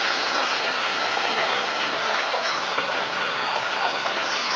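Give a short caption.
Running water of a trickling stream, with one steady high tone held over it throughout: a Rife frequency tone. Faint short high chirps come and go above the water.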